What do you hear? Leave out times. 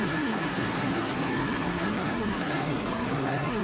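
Helicopter in flight, heard from inside the cabin: a steady high turbine whine over dense, loud engine and rotor noise.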